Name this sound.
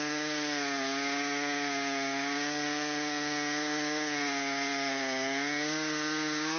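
chainsaw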